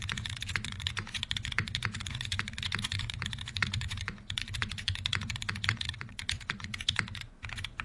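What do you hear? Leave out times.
Fast, continuous typing on a custom mechanical keyboard with lubed UHMWPE-stem JWK H1 linear switches in a brass plate, a gummy O-ring mount and GMK keycaps. The keystrokes come densely.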